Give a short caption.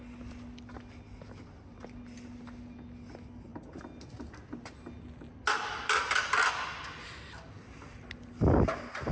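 Hands-on mechanical work on a gyroplane's rotor mast: light clicks and handling noises over a faint steady hum.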